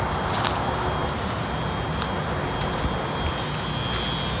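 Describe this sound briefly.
A chorus of insects trilling.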